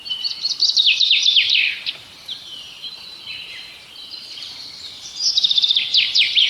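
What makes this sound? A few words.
bird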